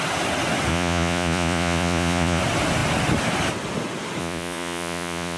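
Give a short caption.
Steady rush of water from a waterfall in monsoon flood, brown water pouring hard over rock ledges.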